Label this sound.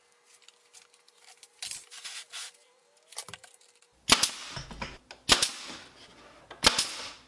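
woodworking impacts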